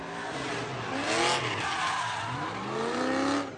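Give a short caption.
A drift car's engine revving hard.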